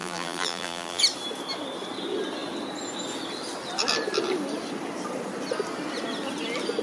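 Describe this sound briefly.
Rose-ringed parakeets giving sharp, harsh calls.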